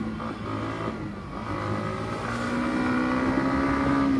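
Yamaha MT-15's single-cylinder engine running while riding, its pitch climbing slowly through the second half as the bike gently speeds up.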